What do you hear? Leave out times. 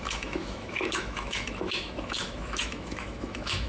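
Close-miked eating of lobster tail meat.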